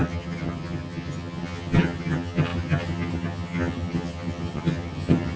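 Oiled hands patting and pressing msemen dough flat on a baking mat: soft, uneven pats, a few a second, the sharpest about one and a half seconds in.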